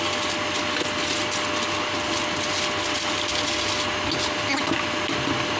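Baking paper rustling and crinkling as it is folded by hand over a piadina on a contact grill, then the Moulinex Express Grill's lid is lowered shut with a couple of knocks near the end.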